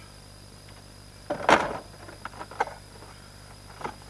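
Brief rustling scrape about a second in, then a few light sharp clicks: someone handling gear close to the microphone.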